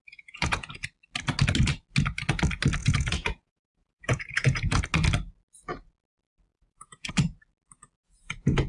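Computer keyboard typing in several quick bursts of keystrokes with short pauses between them.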